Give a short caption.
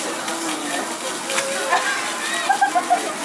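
Indistinct voices of people talking in the background over a steady noise, with no clear words.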